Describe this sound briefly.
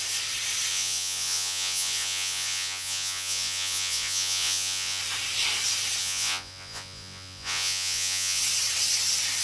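A dryer blowing a steady hiss of air over wet clipper blades to dry them, with a motor hum underneath.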